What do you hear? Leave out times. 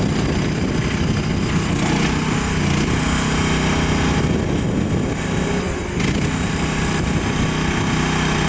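Small engine of a compact stand-on tracked skid steer loader running steadily while the machine is driven and its bucket worked, the pitch shifting a little now and then.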